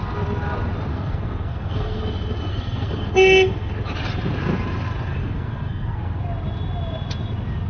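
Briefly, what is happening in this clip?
Road traffic, with a steady low rumble of engines and scattered vehicle horns.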